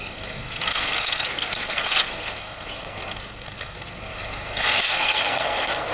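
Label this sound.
leaf litter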